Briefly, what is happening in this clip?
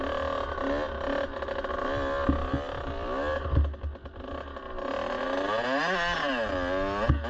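Kawasaki KX65's two-stroke single-cylinder engine being ridden along a dirt trail, its pitch rising and falling with the throttle.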